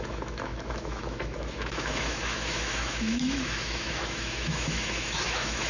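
Wooden spoon stirring ground gond and dry fruits into hot jaggery syrup in a metal wok, a dry scraping with a faint sizzle. One sharp click about halfway through.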